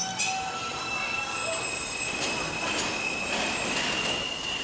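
R160A-1 subway train moving off along elevated steel tracks: a steady rumble of wheels on rail with a high, steady squealing tone running over it.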